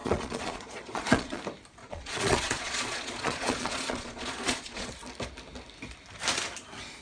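Cardboard box and plastic packaging rustling and crinkling as packed items are lifted out and handled, with scattered small knocks. A louder rustle comes near the end.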